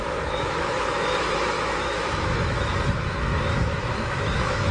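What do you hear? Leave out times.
Twin turboprop engines of a de Havilland Canada DHC-6 Twin Otter running under power as it rolls along a wet runway: a steady propeller and engine drone over a low rumble.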